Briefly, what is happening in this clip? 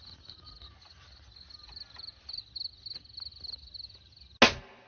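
Outdoor ambience: a steady, rapidly pulsing high-pitched buzz over a low rumble, with faint scattered clicks.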